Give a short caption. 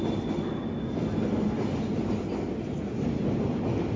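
Bakerloo line tube train (1972 Stock) running through the platform and out into the tunnel: a loud, steady rumble of steel wheels on rails.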